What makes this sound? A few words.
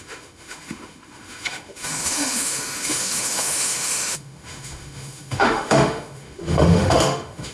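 water tap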